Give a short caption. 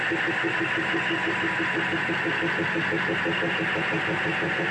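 Diesel locomotive engine running steadily at close range inside the engine compartment: a loud, even, rapid pulsing drone with no change in speed.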